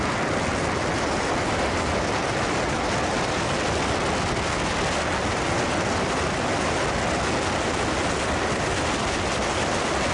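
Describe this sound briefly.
Steady rush of wind buffeting the microphone on a motorcycle moving at highway speed, with road noise mixed in.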